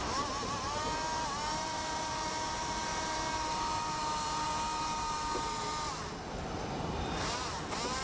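Small electric motor of a homemade RC boat whining as it spins up, running at a steady high pitch for about five seconds, then winding down. It starts up again briefly near the end.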